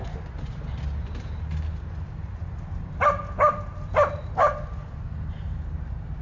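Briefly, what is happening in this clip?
Dogs barking in play.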